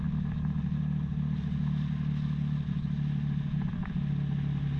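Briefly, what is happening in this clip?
Suzuki SV650X's V-twin engine running steadily at speed.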